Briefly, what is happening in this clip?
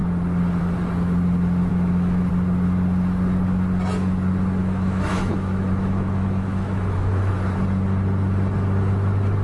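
Engine and road noise of a fast-moving car, heard from inside its cabin: a steady low drone whose pitch creeps up and drops back a few times.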